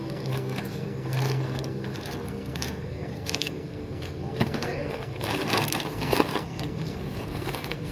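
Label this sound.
plastic bag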